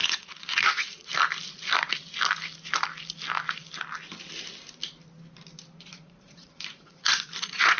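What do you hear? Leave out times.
Dry carved soap pieces crushed and squeezed by hand into flakes: dense, crisp crackling and crunching.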